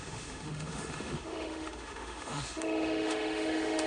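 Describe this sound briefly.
A CSX freight locomotive's air horn sounding a chord.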